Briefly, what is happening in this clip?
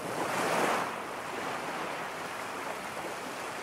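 Ocean waves crashing: a steady wash of surf that rises and falls, with several waves breaking more loudly.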